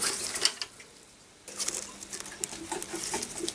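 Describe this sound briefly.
Metal tool clinks and scrapes: a Knipex pliers wrench gripping and turning a rusted nut on an old steel chassis.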